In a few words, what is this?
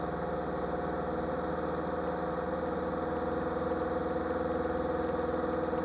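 aircraft engine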